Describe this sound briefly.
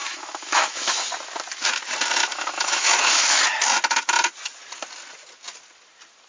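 Rustling of a padded winter jacket and clicking and scraping of small fishing gear being handled on the ice.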